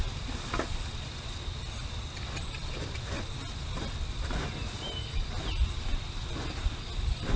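Outdoor field ambience: a steady high-pitched insect drone over a low rumble, with a few faint rustles and taps.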